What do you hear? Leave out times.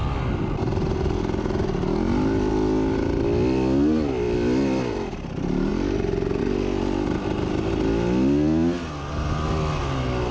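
KTM EXC 300 two-stroke dirt bike engine riding hard, its pitch climbing and falling again and again as the throttle is worked and gears are shifted.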